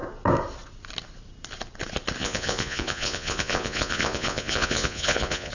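Oracle card deck being handled and shuffled by hand: two knocks early on, then a rapid run of quick clicks from the card edges for about three seconds.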